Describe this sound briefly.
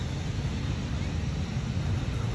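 Double-stack intermodal container train passing close by: a loud, steady rumble of steel wheels on rails and well cars rolling past without pause.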